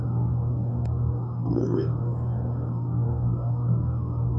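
Steady low hum under a refrigerated cardboard dough can being handled: a sharp click about a second in, then a short crinkle of its paper label under the fingers around two seconds in. The can has not yet popped.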